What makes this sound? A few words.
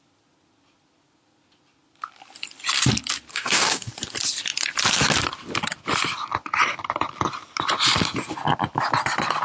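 handling noise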